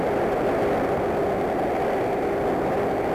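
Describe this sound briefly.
Twin front-mounted motors and propellers of a homemade RC plane in flight, heard from an onboard camera: a loud, steady drone with a constant hum under a rush of noise, overloading the small microphone. It starts and stops abruptly.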